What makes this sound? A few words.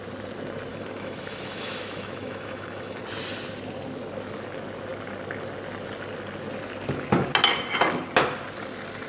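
cooking wok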